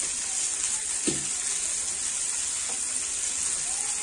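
Shallots and turkey berries sautéing in an aluminium kadai: a steady frying sizzle, with one brief low sound about a second in.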